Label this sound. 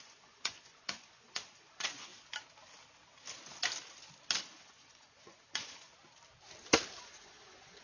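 machete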